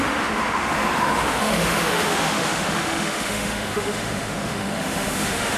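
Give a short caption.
Road traffic passing close by: truck and motorcycle engines with tyre noise on the asphalt, steady and loud.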